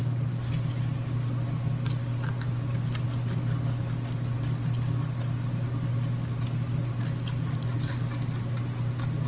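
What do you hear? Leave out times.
Rabbit chewing fresh leafy greens: quick, crisp little crunching clicks in irregular runs, over a steady low hum.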